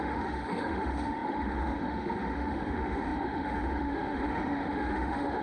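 Norfolk Southern gravel train's freight cars rolling through a grade crossing: a steady rumble of wheels on rails with a steady ringing tone over it, and a single click about half a second in.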